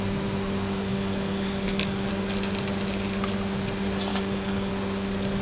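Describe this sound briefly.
A few light clicks and taps from handling a bare laptop motherboard and its copper heatsink.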